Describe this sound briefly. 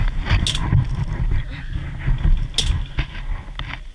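Sharp single snaps of airsoft guns firing, about seven spaced irregularly through the first three-quarters, over a steady low rumble of movement.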